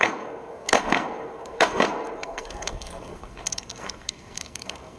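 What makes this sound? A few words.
gunshot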